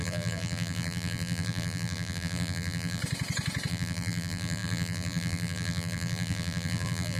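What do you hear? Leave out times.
A small engine running steadily with a fast, even, low chug that does not change in speed.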